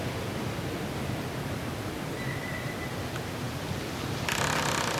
Creeky Tree Lowden Miller State Forest
A creeky pine in Lowden Miller State Forest.